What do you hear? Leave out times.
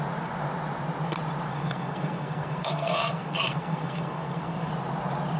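Metal spatula scraping and clicking against a cast iron Dutch oven as cookies are lifted out, heard as scattered light clicks and scrapes.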